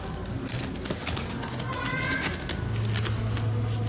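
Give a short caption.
Baby macaque moving about on a woven mat: a run of light taps and clicks.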